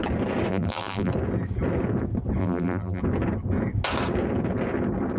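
Pistol shots fired one at a time: a fainter crack, then a quick pair about half a second in, and another single shot about three and a half seconds in. A steady rushing noise runs underneath.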